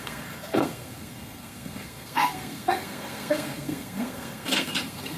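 A few brief, faint coughs and grunts from a young child, spaced out every second or so.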